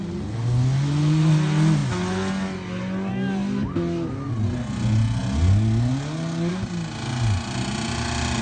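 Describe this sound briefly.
Several demolition derby cars' engines revving up and easing off, their rising and falling pitches overlapping one another.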